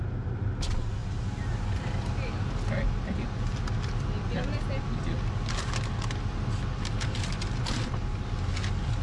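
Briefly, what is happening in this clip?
A car's engine idling with a steady low rumble heard from inside the cabin.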